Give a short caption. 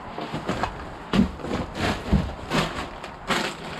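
Footsteps picking through debris and broken boards, with irregular cracks, snaps and clatters of wood and rubble underfoot.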